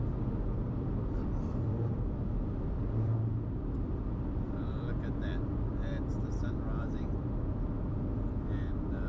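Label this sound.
car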